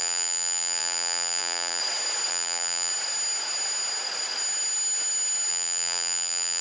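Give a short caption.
Homemade gas-turbine jet engine with afterburner running at power: a loud, steady roar with a high turbine whistle.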